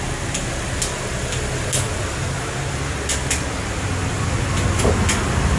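Several short, sharp clicks at irregular intervals over a steady low hum.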